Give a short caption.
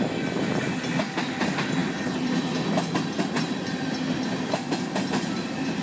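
Union Pacific covered hopper cars of a grain train rolling past close by: a loud, steady rumble of steel wheels on the rails, with frequent clicks as the wheels pass over the rail joints.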